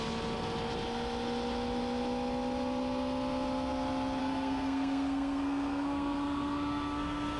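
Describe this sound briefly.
2005 Suzuki GSX-R600's inline-four engine pulling at high revs, its pitch climbing slowly as the bike accelerates.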